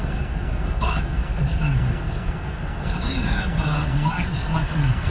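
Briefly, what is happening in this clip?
Steady road and engine rumble inside a moving car's cabin at highway speed, with a voice talking over it on and off.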